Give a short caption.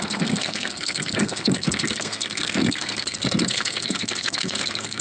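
A small dog lapping water from a bowl: a faint, quick run of wet laps and clicks, drinking greedily.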